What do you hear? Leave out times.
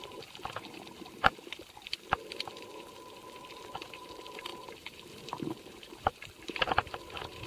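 Underwater sound picked up by a camcorder held below the surface while snorkeling.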